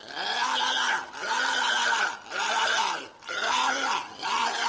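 Walrus calling in a run of about five low, rough calls, one roughly every second, each rising and then falling in pitch.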